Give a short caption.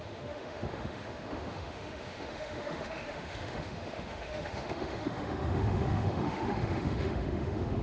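Norfolk Southern intermodal freight cars rolling past: a continuous rumble of steel wheels on rail with repeated clicking as the wheels cross rail joints.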